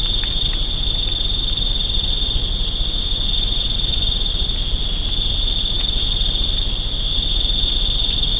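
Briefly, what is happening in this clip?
Steady night-time insect chorus, one continuous shrill high trill, with a few faint scattered ticks.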